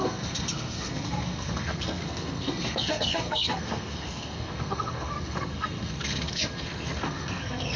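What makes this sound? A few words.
chicken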